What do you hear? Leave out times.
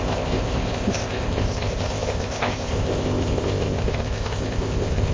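1907 Stevens Duryea Model U's 360-cubic-inch inline six-cylinder engine running steadily as the car drives slowly, a low even rumble heard from the open seat.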